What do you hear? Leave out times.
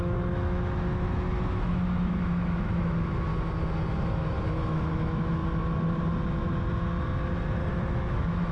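Carburetted 2000 Yamaha YZF-R1's inline-four engine running steadily.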